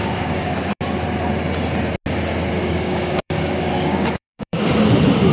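Diesel DEMU train running with a steady low hum, broken by short silent gaps about every second. About four and a half seconds in it turns louder and rougher, a heavier rumble.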